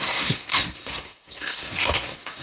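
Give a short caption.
Cardboard box being opened by hand: flaps scraping and plastic packing crinkling in irregular bursts.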